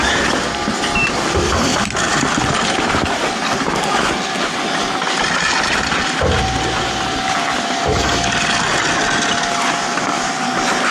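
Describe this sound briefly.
At a chairlift's top station, a steady machine whine sounds for a while.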